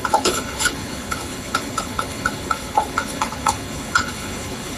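Spatula stirring and scraping curry powder in a square aluminium camp cooker, as it dry-roasts over a gas stove: irregular light clicks and taps of the utensil on the pan, about one or two a second, the sharpest about four seconds in.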